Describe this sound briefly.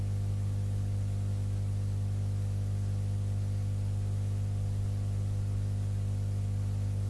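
Steady low electrical hum with many overtones and a faint hiss underneath, unchanging throughout.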